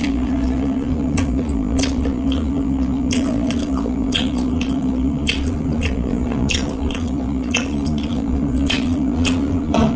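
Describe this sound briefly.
Close-up eating of fried samosas: biting and chewing.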